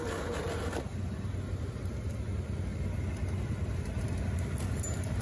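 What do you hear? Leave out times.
Honda Recon ATV's single-cylinder four-stroke engine running with a steady low drone that grows slightly louder.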